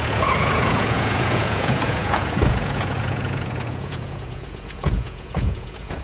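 An SUV and a jeep driving on a dirt road, engines running with a broad rush of tyre and road noise. The engine sound fades out about three-quarters of the way through as the vehicles stop, followed by two low thumps near the end.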